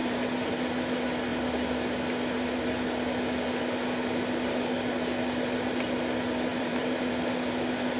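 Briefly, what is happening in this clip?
Daewoo DMV-500 CNC vertical machining center running with a steady mechanical hum and a thin high whine.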